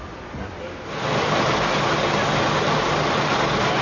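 A faint background for the first second, then a sudden switch to a steady, louder machine noise with a low hum underneath, running without change.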